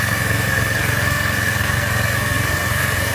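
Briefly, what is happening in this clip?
Engine-driven pressure washer running steadily, with a low hum and a steady high whine, its lance spraying water inside a plastic wheelie bin.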